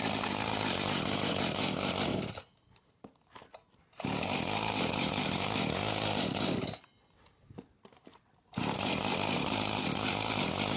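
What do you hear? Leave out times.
Echo CS-590 two-stroke chainsaw, fitted with a CS-620 carburetor and ignition coil at stock carb settings, on its first start after the rebuild.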